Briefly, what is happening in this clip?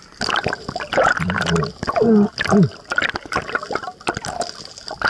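Water sloshing and bubbling against an underwater camera just below the surface, with irregular splashes and crackling bubbles over a steady thin high hiss.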